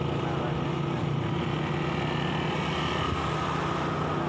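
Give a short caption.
Motorcycle engine running at a steady speed while riding, a steady hum over road and wind noise.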